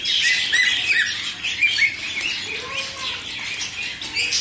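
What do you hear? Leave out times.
A flock of young Khaki Campbell ducks peeping constantly in high, thin chirps while feeding from bowls of wet mash, with many quick clicks of bills dabbling in the feed.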